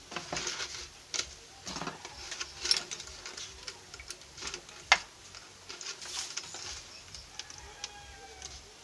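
Clear plastic bottle pieces being handled, giving irregular crackles and clicks, with one sharp click about four and a half seconds in.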